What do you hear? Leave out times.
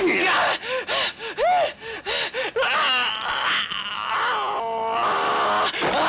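Kung fu film fight sound: a rapid run of punch and block impact effects mixed with the fighters' short grunts and shouts of effort.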